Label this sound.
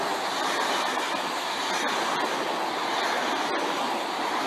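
passenger train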